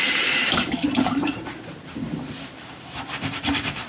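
A sink tap running hard as hands are rinsed of sticky hair product; it shuts off abruptly just under a second in. After that come faint rustling and a few small ticks.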